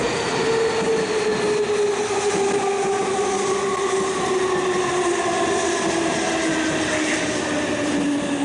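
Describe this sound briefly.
Tokyu 3000 series electric train pulling into the station under braking: its traction motor whine falls steadily in pitch as it slows, over wheel-on-rail running noise.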